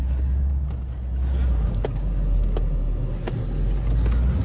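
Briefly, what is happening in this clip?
SUV engine heard from inside the cabin while dune bashing over sand, a deep rumble whose speed steps up and down as the driver works the throttle. Knocks and rattles from the jolting vehicle come through.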